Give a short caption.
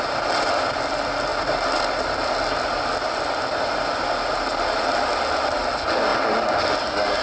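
Shortwave static hissing from the speaker of an AudioCrazy AC-Q1AR portable radio as its analog dial is tuned across a shortwave band.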